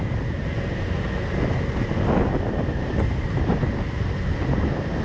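Wind buffeting the microphone over the running engine and road noise of a Kymco Like 125 scooter riding at speed, with a faint steady whine on top.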